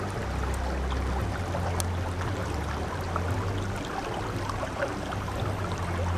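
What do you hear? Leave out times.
Steady rushing of a flowing river, with scattered faint crackles from the wood fire burning under the pan.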